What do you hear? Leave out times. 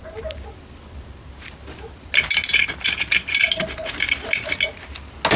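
Metal parts and hand tools clinking, tapping and scraping against a small moped engine during reassembly: a screwdriver on the ignition points and magneto coils, and the spark plug and cylinder head cover being handled and fitted. Loose clinks come in clusters, with a few single sharp knocks.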